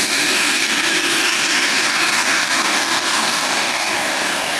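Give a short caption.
Turbine-powered scale Hughes 500E model helicopter lifting off and flying: a steady turbine hiss and whine mixed with rotor noise.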